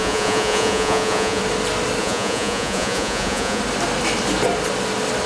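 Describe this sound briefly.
Handheld butane kitchen blow torch burning with a steady hiss, its flame browning a meringue-style nougat topping. A steady hum runs underneath.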